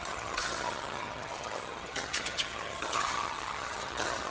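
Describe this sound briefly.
Pickleball paddles striking a plastic pickleball: repeated sharp hits at irregular intervals.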